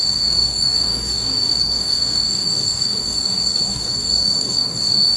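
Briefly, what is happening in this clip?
Insects droning in a steady, high-pitched whine made of two unbroken tones, typical of tropical cicadas.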